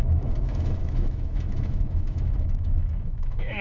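Steady low rumble of a 2000 Ford Ranger 4x4's 4.0 L engine, road and tyre noise heard inside the cab as the truck brakes hard and slows. The ABS is switched off, so the wheels lock up during the stop.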